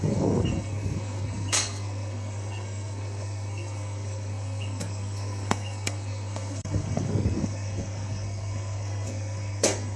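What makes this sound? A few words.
pitching machine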